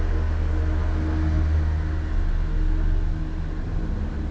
Soundscapes > Indoors
Here's one of them :) Recorded indoors on a Tascam FR-AV2 with rode nt5 in a XY configuration.